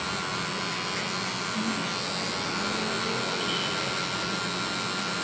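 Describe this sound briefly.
Electric hair clipper running with a steady buzz while trimming short hair close to the skin behind the ear.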